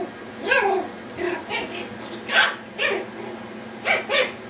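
Yorkshire terrier puppies barking in play: a string of about eight short, high-pitched yips and barks at uneven intervals.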